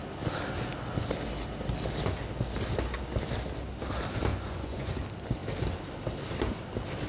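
Spatula folding a thick meringue and coconut mixture in a stainless steel bowl: faint, irregular soft taps and scrapes against the bowl, over a low steady hum.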